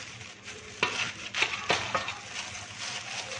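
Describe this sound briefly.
A knife chopping fresh Asian pennywort (rau má) leaves inside a stainless steel bowl: irregular clicks and scrapes as the blade hits the metal through the greens.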